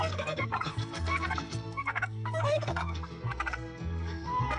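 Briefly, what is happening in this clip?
Bourbon Red turkey toms gobbling in several short, rapid bursts.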